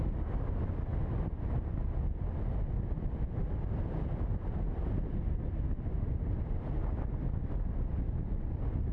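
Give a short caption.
Steady wind rushing and buffeting over the microphone of a camera on a moving motorcycle, with the low rumble of the motorcycle and its tyres on the road underneath.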